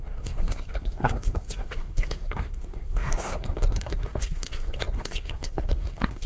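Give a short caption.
Close-miked slurping and chewing of noodles picked up with chopsticks, long sucking slurps between wet chewing, mouthful after mouthful.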